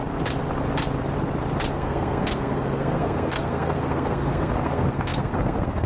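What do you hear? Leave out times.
Helicopter running steadily, with a dozen or more sharp rifle shots fired from it at hogs.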